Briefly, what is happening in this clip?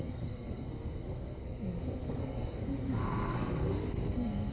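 Indistinct voices and low chatter echoing in a large indoor arena.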